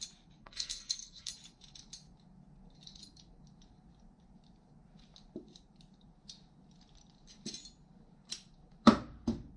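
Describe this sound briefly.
Small steel tool parts clinking and rattling as gloved hands handle them and set them down on a cloth-covered workbench. There are scattered light clicks and several sharper knocks.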